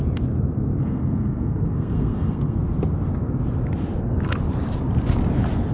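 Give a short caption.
Steady low wind rumble on the microphone, with scattered small clicks and ticks as fishing line and tackle are handled.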